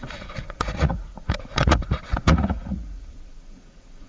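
Footsteps crunching on loose gravel and dirt, irregular steps with a low rumble on the microphone, stopping about three seconds in.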